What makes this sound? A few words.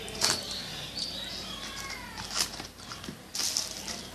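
plastic wrap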